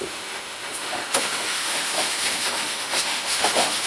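Whiteboard being wiped clean: a faint, soft rubbing across the board's surface, with one small tick about one and a half seconds in.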